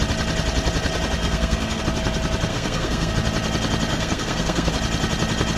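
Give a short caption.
Helicopter in flight, heard from inside the cabin with the side door open: a loud, steady, fast thumping of the rotor blades over the turbine's constant tone and rushing air.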